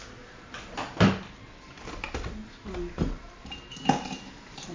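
Scattered knocks and clicks of small objects being handled and set down on a desk, the loudest knock about half a second in, with a brief light clink near the end.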